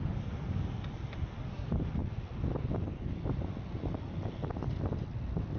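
Wind buffeting the microphone of a camera riding along on a bicycle at speed: a loud, steady rumble with scattered clicks and knocks in the middle.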